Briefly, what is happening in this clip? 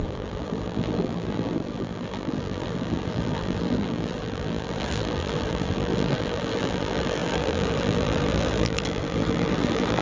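VL10 two-section DC electric locomotive passing slowly on shunting moves.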